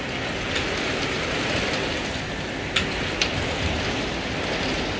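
Heavy monsoon rain pouring steadily, an even hiss with a few sharp taps, the loudest about three seconds in.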